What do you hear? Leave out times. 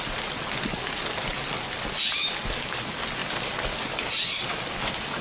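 Rain hissing steadily in jungle foliage.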